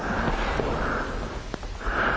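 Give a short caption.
Leather motorcycle jacket rustling and scraping against rough concrete as a person squeezes through a narrow bunker opening, with a few light knocks and a low rumble of wind on the microphone.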